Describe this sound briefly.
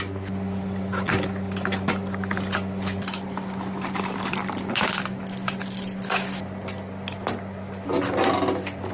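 Hand tools working on a motorcycle: scattered clicks, taps and scrapes of a screwdriver and small metal parts.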